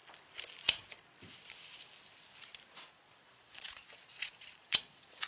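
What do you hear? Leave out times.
Scissors cutting through a stack of dried laver (gim) sheets into quarters: several sharp, crisp snips, with the brittle seaweed sheets crinkling and rustling between the cuts.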